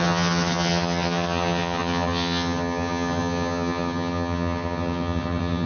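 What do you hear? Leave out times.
A passenger bus pulling away.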